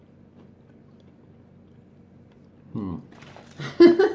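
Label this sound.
potato chip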